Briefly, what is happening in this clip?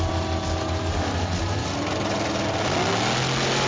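Drag racing cars' engines running loudly at the starting line as the cars stage, with the engine pitch rising and falling several times as they are revved.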